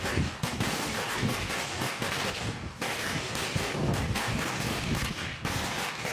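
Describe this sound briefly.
A 200-count string of Black Cat firecrackers going off.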